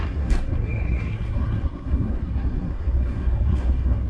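Eurostar high-speed train running at speed, a steady low rumble heard from inside the carriage.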